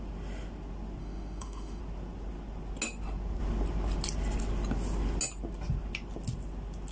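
A few sharp clicks and clinks of cooked crab shell and a spoon against the dishes as the crab is picked apart by hand, the loudest about three and five and a half seconds in.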